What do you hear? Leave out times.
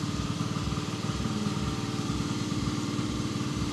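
A small engine running steadily, with a regular low pulsing.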